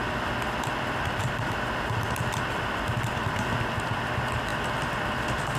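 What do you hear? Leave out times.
Typing on a computer keyboard: uneven bursts of keystrokes with short pauses between them, over a steady low hum.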